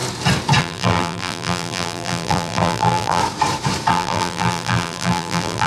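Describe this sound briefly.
Spatula scraping and tapping against a frying pan as scrambled egg is chopped and broken into small pieces, over a light frying sizzle. The strokes come in quick irregular runs.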